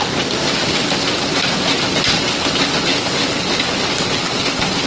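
Runner's feet striking the moving slat belt of a motorless curved treadmill, with the belt's steady clatter as its slats roll under the deck and a few sharper clicks, the loudest near the start and about two seconds in.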